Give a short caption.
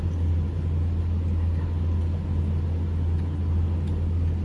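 A steady low hum with a handful of light clicks of tableware, such as a spoon against a bowl, spread out while people eat.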